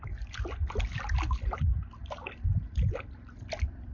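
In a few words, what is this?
water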